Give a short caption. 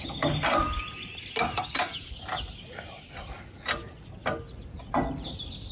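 Scattered metal clicks and knocks from handling a small petrol walk-behind cultivator that is not running, with birds chirping.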